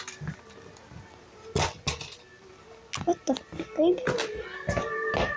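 A few sharp clicks and knocks in a quiet room, then a television's sound coming on about four and a half seconds in as steady tones at several pitches; the TV has been turning itself on and off.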